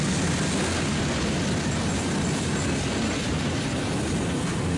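Freight train cars rolling past close by, a centerbeam lumber flatcar and then gondolas, their steel wheels running on the rails with a steady, loud rumble.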